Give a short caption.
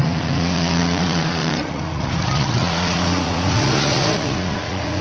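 Monster truck engine revving hard again and again.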